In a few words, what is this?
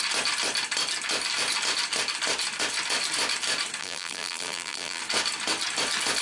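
power hammer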